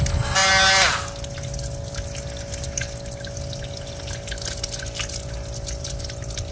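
Water dripping and trickling out of a freshly opened hole in a sailboat's keel, draining a hidden void that had filled with water. About a second in, a power tool runs briefly and winds down.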